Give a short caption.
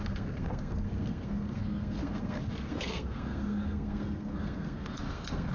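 Boat engine idling with a steady low hum, wind rushing on the microphone. A striped bass splashes at the surface.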